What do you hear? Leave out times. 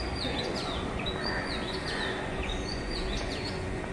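Birds chirping.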